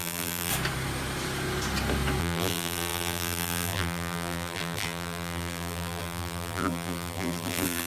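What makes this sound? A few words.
cordless drill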